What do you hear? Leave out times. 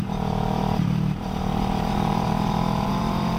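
Kawasaki Ninja 650 motorcycle engine running under way at fairly steady revs, with a dense low wind rumble on the microphone.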